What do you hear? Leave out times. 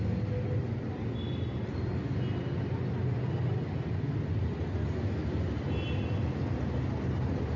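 Steady low rumble of street traffic, with faint indistinct voices mixed in.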